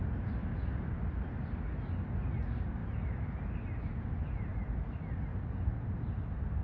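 Outdoor background noise: a steady low rumble, with a small bird chirping several short falling chirps in the middle.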